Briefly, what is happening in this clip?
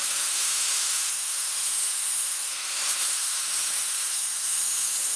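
Electric angle grinder with an abrasive disc grinding along the cut edge of a sheet-steel panel: a steady high-pitched whine over a grinding hiss, with a few brief dips where the disc comes off the metal.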